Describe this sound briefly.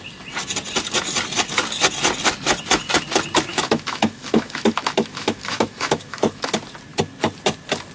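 A long-handled hand digging tool scraping and chopping into packed clay earth.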